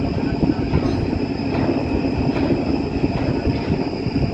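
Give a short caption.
Heavy construction machinery running with a steady whine and rumble, with scattered metal clanks and faint voices.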